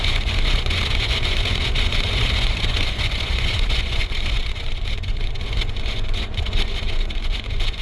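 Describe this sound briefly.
Car driven hard on a race track: the engine climbs in pitch again and again as it pulls through the gears, under loud wind rush and road rumble on a camera mounted outside the car.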